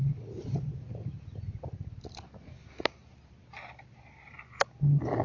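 An armadillo chewing and crunching on cassava root down in its hole: faint, irregular crunches and clicks, with a sharper click about two and a half seconds in and another about four and a half seconds in.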